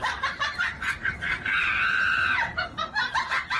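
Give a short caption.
Shrill screaming and laughter in quick bursts.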